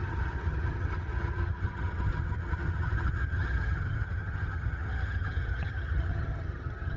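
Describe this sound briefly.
Go-kart engine heard on board, running continuously at speed, its pitch rising and falling as the kart accelerates out of corners and slows into them, over a heavy low rumble.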